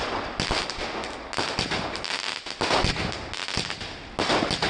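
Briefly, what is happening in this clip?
Black Cat Triple Threat 25-shot, 18 mm Roman candle cake firing.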